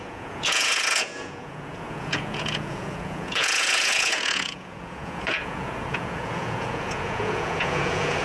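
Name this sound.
impact wrench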